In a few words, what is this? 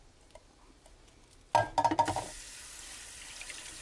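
kitchen faucet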